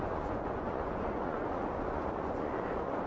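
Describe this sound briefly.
Heavy rain pouring steadily onto flooded pavement: a dense, unbroken, muffled rush of noise.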